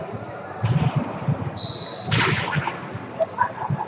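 Volleyballs being hit and bouncing on a hard gym court, a run of sharp echoing smacks, with players' voices and a brief high squeak about two seconds in.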